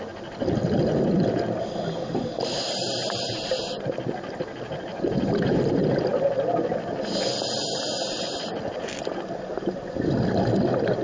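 Scuba diver breathing through a regulator underwater: a bubbling rumble on each exhalation, followed by a hissing inhalation, about three breaths.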